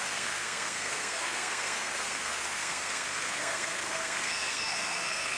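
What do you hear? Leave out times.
Sustained audience applause from a large concert crowd, steady throughout.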